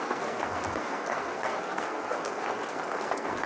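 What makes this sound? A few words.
crowd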